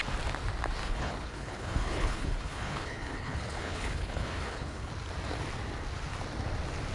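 Wind buffeting the microphone on open ice, a steady rushing noise, with a crunch of snow underfoot in the first moment.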